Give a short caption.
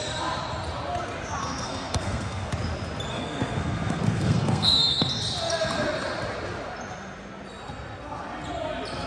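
Live basketball play echoing in a large gym: the ball bouncing on the hardwood, sneakers squeaking on the floor and players and spectators calling out.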